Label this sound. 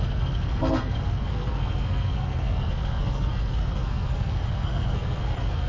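truck engine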